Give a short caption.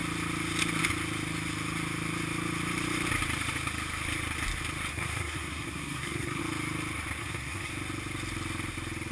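Honda XR200 dirt bike's air-cooled single-cylinder four-stroke engine running steadily on the move.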